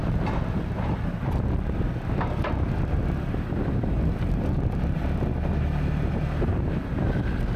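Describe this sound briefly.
Motor scooter being ridden: steady engine and road rumble with wind rushing over the microphone.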